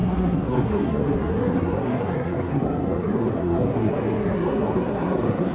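Steady road traffic noise, with the low hum of vehicle engines drifting slowly in pitch.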